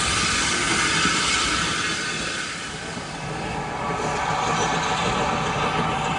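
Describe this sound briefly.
Small steam tank locomotive hauling a coach.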